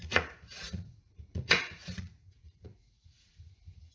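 Kitchen knife slicing a nectarine on a wooden cutting board, the blade knocking and scraping against the board several times, with most of the strokes in the first three seconds.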